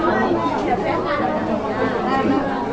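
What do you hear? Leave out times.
Many people talking at once: a steady background of overlapping conversation, with no single voice standing out.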